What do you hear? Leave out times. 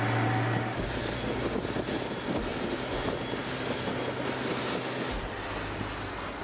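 Outboard motor of an inflatable boat running steadily at speed over rushing water.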